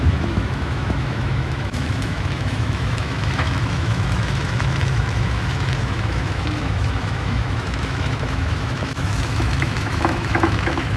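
Moong dal chilla batter frying in oil on a hot tawa, a steady crackling sizzle over a low hum, with a few sharper crackles near the end.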